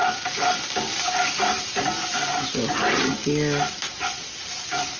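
Chopped onions and carrots sizzling in oil in a cast iron skillet, stirred and scraped around the pan with a spatula in repeated strokes. A single sharp click about four seconds in.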